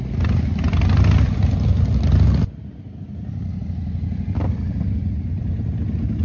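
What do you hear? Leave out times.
Cruiser motorcycles riding past one after another at low speed, their engines running and getting louder as they come near.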